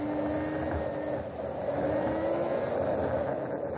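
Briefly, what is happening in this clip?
Car engine and road noise while driving.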